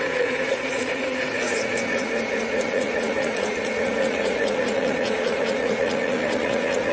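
Countertop blender motor running steadily with an even whine, churning a thick paprika mayonnaise in its plastic jar.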